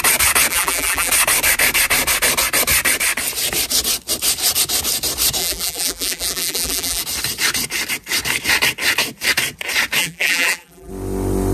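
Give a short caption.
Abrasive sanding on the metal of an old pipe cutter.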